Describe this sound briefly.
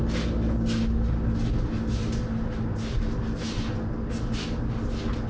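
Steady low hum of city background, with many short, faint hissing ticks scattered irregularly over it.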